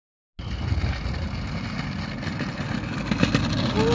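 Steady outdoor background noise with a low rumble, starting suddenly about half a second in after dead silence.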